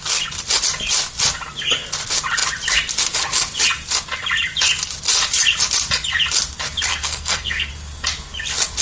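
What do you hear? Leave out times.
Plastic 7x7 Rubik's cube being turned rapidly by hand.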